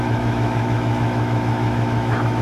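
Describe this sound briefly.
Hot air rework station blowing steadily over the board's soldered BGA RAM chips to melt their solder: a steady mechanical hum.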